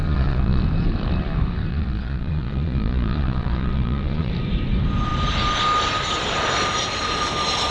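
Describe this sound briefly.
Gulfstream IV SP business jet landing, its twin Rolls-Royce Tay turbofans heard throughout.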